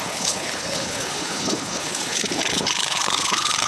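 Emergency vehicle siren wailing, its pitch sliding down and then slowly rising again from about halfway in, over steady street noise.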